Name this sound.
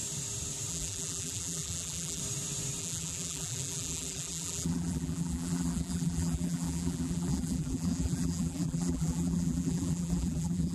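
furnace burner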